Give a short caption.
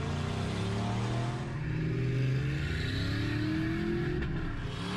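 Ford F-150 pickup's 5.4-litre V8 accelerating hard, its pitch rising again and again as it pulls through the gears.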